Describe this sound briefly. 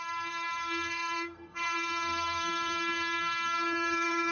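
Horn of a WAP-7 electric locomotive sounding a long steady blast.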